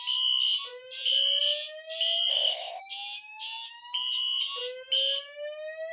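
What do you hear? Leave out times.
Fire alarm system in alarm after a pull station activation.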